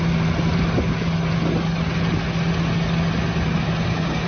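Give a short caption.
CLAAS Lexion 760 TT combine harvester cutting and threshing standing wheat. Its Caterpillar C13 diesel runs under steady load beneath the noise of the machine, giving a continuous loud drone with a strong low hum that eases somewhat after about the midpoint.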